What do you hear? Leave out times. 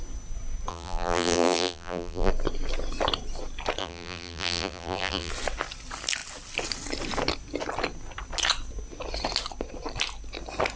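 Close-miked chewing of aloo paratha dipped in masala yogurt.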